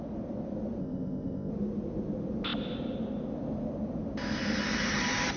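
A low rumble swelling steadily in loudness, with a brief high ping about two and a half seconds in and a loud hiss breaking in near the end.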